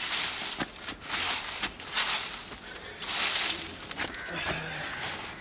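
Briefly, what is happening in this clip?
Dry fallen leaves rustling and crackling in repeated bursts as they are scooped up by hand and pushed into a plastic sack.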